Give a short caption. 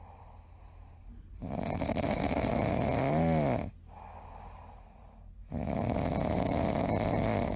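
A sleeping kitten snoring.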